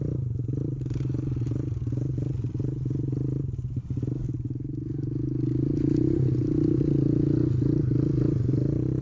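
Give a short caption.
Kawasaki KLX110 pit bike's single-cylinder four-stroke engine running under way, its pitch rising and falling with the throttle.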